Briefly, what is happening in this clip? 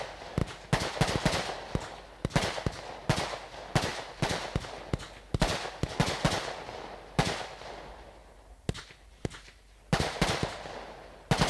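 Lesli Dezemberfest 512-shot, 20 mm fireworks battery firing.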